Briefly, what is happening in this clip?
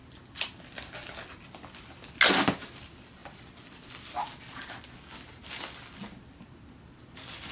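Plastic shrink wrap being torn and crinkled off a Blu-ray case: scattered crackles and rips.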